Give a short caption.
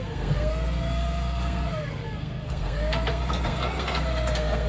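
Side-loading garbage truck working its automated bin arm: the diesel engine is held at raised revs with a steady whine over its low rumble.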